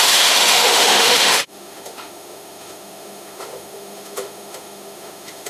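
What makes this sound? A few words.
model train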